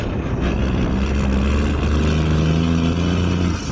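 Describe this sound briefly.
Diesel semi truck towing a loaded trailer, its engine pulling steadily with heavy wind and road noise, heard from the back of the rig.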